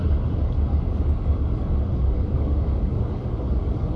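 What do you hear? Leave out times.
Emergency vehicle siren wailing.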